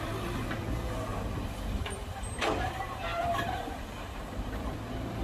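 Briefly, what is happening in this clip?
Heavy diesel engine of earth-moving machinery running steadily, with a couple of sharp knocks.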